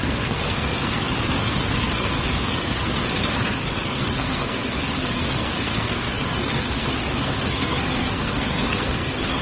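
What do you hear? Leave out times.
Combine harvester running under harvesting load as its corn head takes in rows of dry corn stalks: a continuous, even machine noise.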